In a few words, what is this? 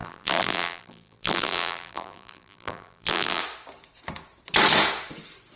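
nail gun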